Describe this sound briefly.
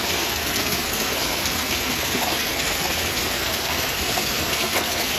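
Steady, gentle rain falling: an even hiss with many small, scattered drop ticks.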